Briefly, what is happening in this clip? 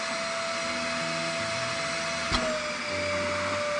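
Canister vacuum cleaner running steadily, its hose used to suck the fluid out of a motorcycle's front brake master cylinder.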